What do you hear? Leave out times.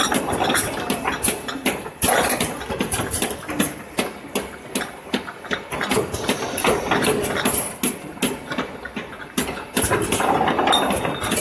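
Champagne bottling line machinery running.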